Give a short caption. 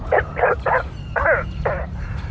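A man choking and gagging with something caught in his throat: a string of short, strangled, rasping bursts of voice, some sliding in pitch.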